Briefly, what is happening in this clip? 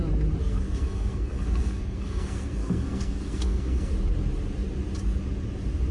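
Four-wheel-drive vehicle heard from inside the cabin, engine running at low speed with tyre and road rumble as it creeps along a snow-covered road.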